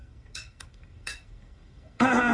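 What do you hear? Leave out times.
Cutlery clinking against dinner plates a few times.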